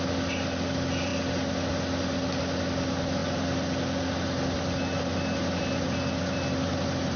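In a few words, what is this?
hum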